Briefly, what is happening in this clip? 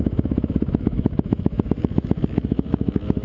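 Honda CRF450 dirt bike's single-cylinder four-stroke engine running at idle.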